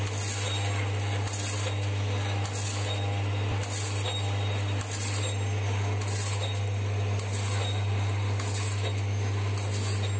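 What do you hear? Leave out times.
Vertical form-fill-seal pouch packing machine running.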